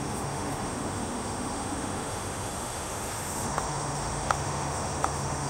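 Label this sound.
insects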